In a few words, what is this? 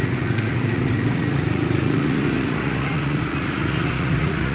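engine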